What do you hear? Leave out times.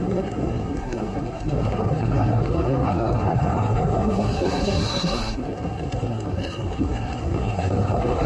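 Scuba diver breathing through a regulator underwater.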